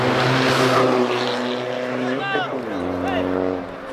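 An engine drones steadily with an even pitch, which drops near the end. A voice calls out briefly over it.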